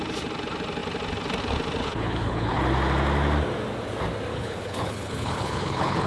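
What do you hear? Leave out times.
Diesel engine of a 6x6 trial truck.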